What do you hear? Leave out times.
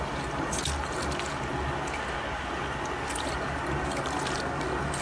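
Water dripping and splashing off a gill net as it is hauled hand over hand out of the water.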